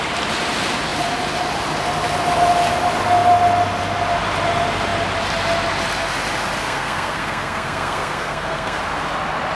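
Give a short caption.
Tugboat's diesel engines running as it manoeuvres on a river, over a steady wash of traffic and water noise.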